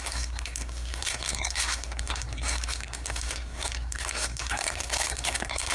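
Clear cellophane bag crinkling and crackling in irregular rustles as hands handle it and work paper flowers out of it.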